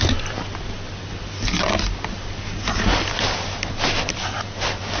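A sharp click just after the start, then a few short rustling scuffs close to the microphone, over a low steady hum.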